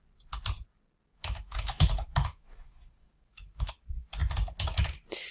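Computer keyboard typing: separate key presses in a few short bursts with pauses between them.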